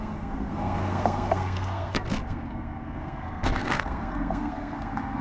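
A vehicle engine running steadily, with sharp knocks about two seconds in and again near four seconds.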